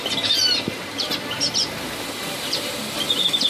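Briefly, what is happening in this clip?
A flock of small aviary finches and canaries chirping, many short high calls overlapping.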